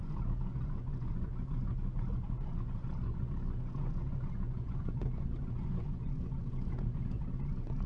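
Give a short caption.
Rinker Captiva 21-foot boat's stern-drive engine running steadily while under way, a constant low hum.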